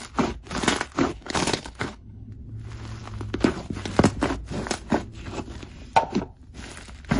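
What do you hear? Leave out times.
Hands stretching, folding and squeezing a clay fizz slime (buttery clay slime mixed into snow fizz): a dense, irregular sizzly crackle of small pops as the slime is inflated and pressed.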